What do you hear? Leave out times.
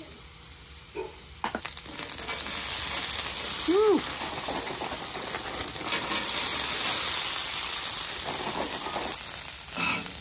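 Frozen french fries sizzling in hot oil on a flat-top griddle.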